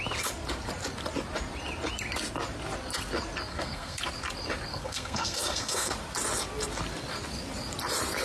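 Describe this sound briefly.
A person chewing and crunching food close to the microphone, a mouthful of green chili pepper with rice and braised pork ribs. Sharp crisp crunches come in clusters between quieter chewing.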